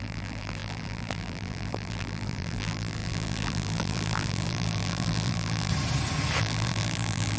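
A 2011 Chevrolet Silverado 1500 pickup's engine idling steadily. The low rumble grows louder about halfway through, and a few faint ticks are heard.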